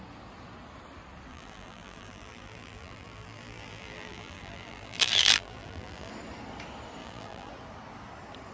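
Outdoor street ambience with a steady low hum of passing traffic. A short, sharp noisy burst, the loudest sound here, comes about five seconds in.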